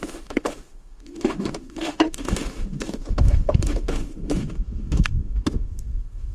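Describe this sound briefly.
Rustling and crinkling with many small clicks and knocks, as of things being handled.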